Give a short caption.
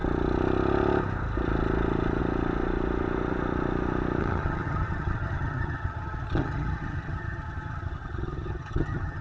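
A 125cc pit bike engine running under way from the rider's seat.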